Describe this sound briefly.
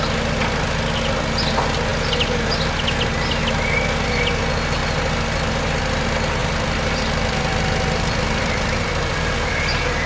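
Radio-controlled toy excavator running with a steady low motor hum while its bucket digs and dumps gravel, the stones clicking and clattering now and then.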